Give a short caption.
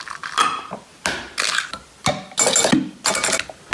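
Kitchen prep sounds: a knife chopping on a wooden cutting board, in a long run of sharp knocks and thunks.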